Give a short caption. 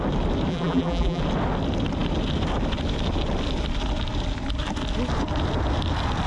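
Loud, steady wind rushing over the microphone of a camera on a moving bicycle, with a low rumble underneath.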